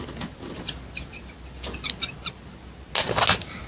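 Small scissors being handled and clicked open and shut: a few faint ticks, then two sharper clicks close together near the end.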